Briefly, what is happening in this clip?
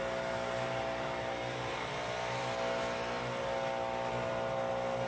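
Small multirotor drone hovering, its propellers making a steady whine of several pitched tones.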